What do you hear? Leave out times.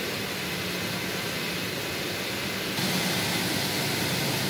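Yitai YTC-S 192 single yarn covering machine running.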